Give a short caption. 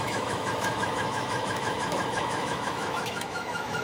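Factory machinery running steadily.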